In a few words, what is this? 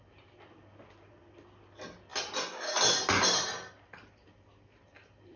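ladle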